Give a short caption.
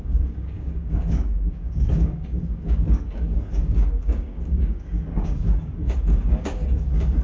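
Chiemsee-Bahn steam tram running on its metre-gauge track: a steady low rumble with irregular clacks and rattles from the wheels and carriage.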